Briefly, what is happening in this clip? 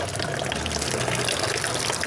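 Water running from a tap and splashing over a geyser's metal heating element as it is rinsed and rubbed clean of scale, with small scattered clicks and knocks of the element in the hands.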